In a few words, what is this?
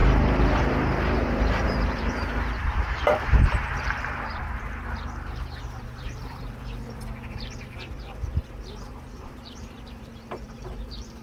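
aircraft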